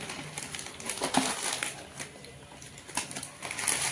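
Plastic grocery packets crinkling and rustling as they are handled and put down, with a string of short sharp crackles.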